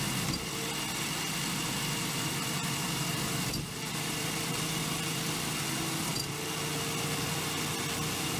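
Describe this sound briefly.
Greenpower car's electric motor running its belt and gear drive on the bench, a bit noisy: a steady whine over mechanical rattle.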